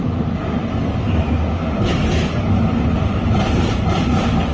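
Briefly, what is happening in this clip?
Stadtbahn light-rail car heard from inside while running along the track: a steady low rumble of wheels and running gear.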